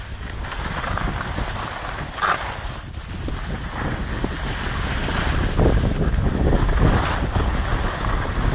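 Wind buffeting the microphone while skiing downhill, with the hiss and scrape of skis sliding and carving on packed snow, swelling in several whooshes through the turns.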